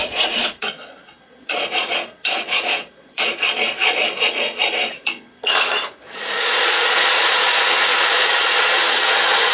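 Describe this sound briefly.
Steel shotgun part, a trigger guard, being worked with a hand file.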